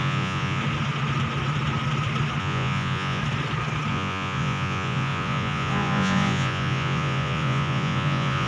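Vehicle engine idling steadily, with a short click about a third of half a second in.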